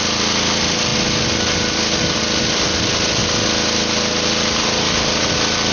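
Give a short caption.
Diesel generator engine running steadily.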